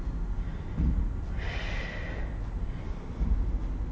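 A woman breathing out hard while exercising: one long breath out about one and a half seconds in and another starting at the end, with faint low thumps in between.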